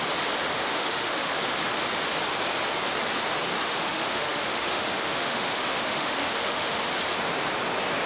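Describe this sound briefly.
Whitewater rapids rushing steadily, an even, unbroken wash of churning water.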